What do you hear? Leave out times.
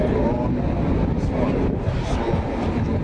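Men talking over a loud, steady low rumble with a constant hum underneath.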